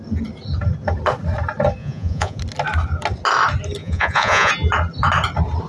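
Hands rolling a softened cabbage leaf around its filling on a metal tray: scattered soft crinkling and rustling of the leaf with light taps and clicks, the loudest crinkles a little past halfway.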